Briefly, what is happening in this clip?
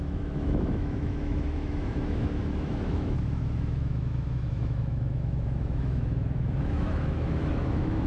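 Small motorbike or scooter engine running while riding along a road, its note shifting a few times, with wind and tyre noise.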